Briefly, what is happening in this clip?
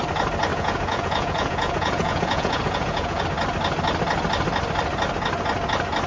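Peterbilt semi truck's diesel engine idling with a steady, even clatter.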